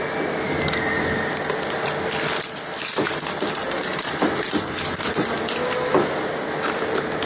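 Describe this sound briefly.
Stainless-steel watch case and link bracelet clinking and clicking as the watch is handled and its case back is taken off, in two spells of sharp metallic clicks.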